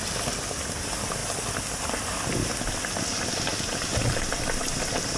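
Youtiao dough stick deep-frying in hot oil: steady bubbling and sizzling with many small crackles.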